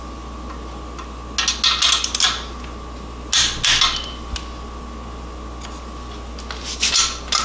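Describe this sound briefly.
Ratchet wrench clicking in four short bursts of quick clicks as the bedplate bolts of an engine block are run down and tightened.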